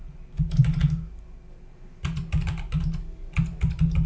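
Typing on a computer keyboard: a short run of keystrokes about half a second in, then a longer, quicker run of keystrokes from about two seconds in.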